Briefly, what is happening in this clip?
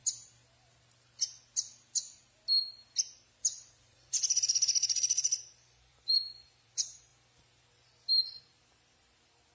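Caged male konin sunbird calling.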